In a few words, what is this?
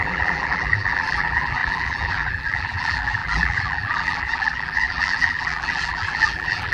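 goose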